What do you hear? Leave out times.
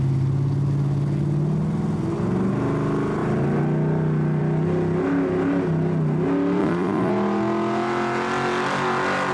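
Gas-engine 4WD pulling truck running at high revs under load, pulling a weight-transfer sled.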